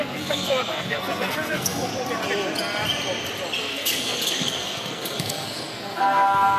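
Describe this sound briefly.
Basketball game in an echoing sports hall: the ball bouncing on a hardwood court amid footsteps and players' and spectators' voices.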